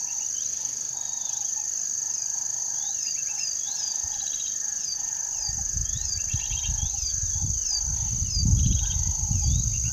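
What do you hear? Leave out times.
Savanna ambience: a steady high-pitched insect drone with many short chirping bird calls.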